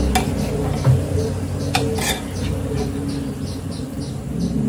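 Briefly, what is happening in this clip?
Metal slotted skimmer clinking and scraping against a kadai as crisp fried onions are lifted out of hot oil and tipped onto a plate.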